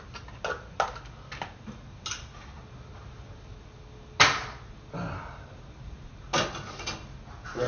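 Light clicks and taps of a small food can and plastic cat-food bowls being handled on a kitchen counter, with one sharper knock about halfway through and a few more knocks near the end.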